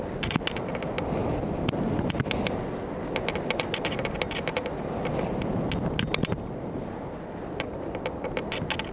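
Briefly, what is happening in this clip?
Skis running down a firm snow slope, heard from a helmet-mounted camera: a steady rush of wind on the microphone and skis on snow, broken by frequent sharp crackling clicks.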